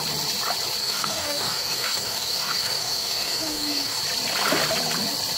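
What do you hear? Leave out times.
Water trickling from a hose onto concrete.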